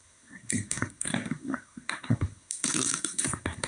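Irregular soft knocks, clicks and rustles of handling, with the loudest clatter about three seconds in.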